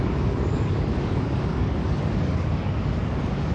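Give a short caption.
Steady low rumble of distant city traffic, even and unbroken throughout.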